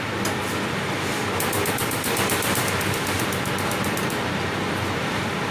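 Gas stove's electric igniter clicking rapidly, about ten clicks a second for nearly three seconds, as a burner knob is turned, over a steady hiss.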